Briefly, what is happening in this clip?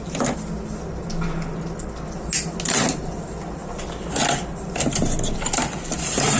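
Small metal parts of a disassembled Dunhill Rollagas lighter being handled on a workbench: a series of irregular sharp clicks and taps, about six.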